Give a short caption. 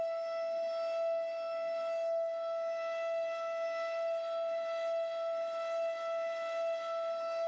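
Two-tone radio activation tones beep briefly.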